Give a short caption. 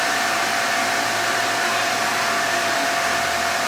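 Mac Pro tower's cooling fans running steadily during boot: a constant rush of air with a steady whine.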